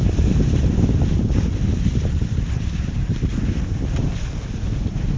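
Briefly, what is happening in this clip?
Wind rushing over the microphone of a skier gliding fast downhill on cross-country skis, with the skis hissing on the snow.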